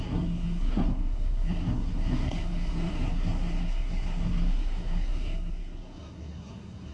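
Motorboat under way: engine rumble mixed with rough wind and water noise and a few knocks. About six seconds in, it drops to a quieter, steadier engine hum.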